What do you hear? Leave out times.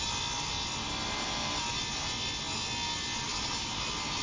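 Table saw and shop vacuum dust extraction running, a steady whir with a hiss and a few faint whining tones.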